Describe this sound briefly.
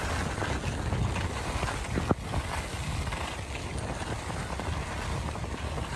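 Skis sliding and scraping over packed snow on a downhill run, rising and falling in repeated swells, with wind rushing over the microphone. A few sharp clicks stand out.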